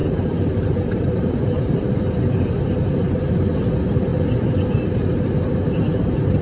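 Steady low rumble of airliner cabin noise inside an Airbus A350-900 in cruise flight, the even roar of airflow and engines heard from a window seat.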